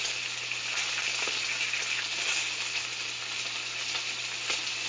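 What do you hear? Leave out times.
A steady crackling hiss, like a sizzle, over a low steady hum, swelling several times.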